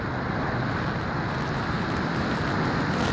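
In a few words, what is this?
wind noise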